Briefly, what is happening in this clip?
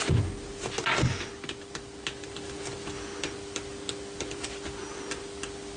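Light, irregular taps of a white gel pen's tip dotting onto watercolour paper.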